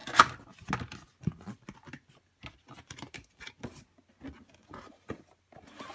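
Cardboard graphics-card box being cut open at the top with a box cutter and handled: a run of short, irregular scrapes and clicks, the loudest about half a second in. Near the end it turns to a steady cardboard rustle as the inner box slides out of its printed sleeve.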